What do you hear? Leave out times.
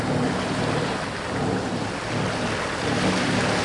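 Wind buffeting the microphone over the rush of water along the hull of a sailing trimaran running downwind, a steady rumbling noise.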